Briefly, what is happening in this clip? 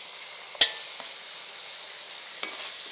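Lamb rib bones frying in hot oil with shallots and green chillies in a pressure cooker pot.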